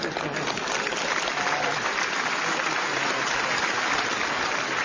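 A live theatre audience applauding: dense, steady clapping from many hands.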